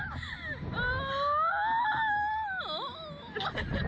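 A rider's long, high-pitched wail on the slingshot ride, held about two seconds and rising then bending down in pitch, with short bursts of laughter around it. Wind rumbles on the microphone throughout.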